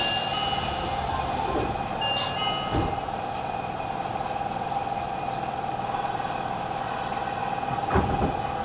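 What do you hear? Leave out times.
Nagoya Municipal Subway 5050 series train standing at the platform, with a steady humming tone from the train and station.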